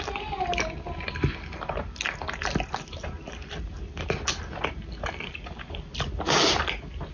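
A person chewing food, with small crunches and clicks. A short, loud rush of noise comes about six and a half seconds in.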